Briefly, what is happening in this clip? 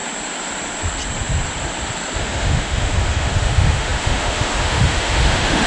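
Shallow creek water rushing over a gravel riffle around a drifting kayak, with wind rumbling on the microphone.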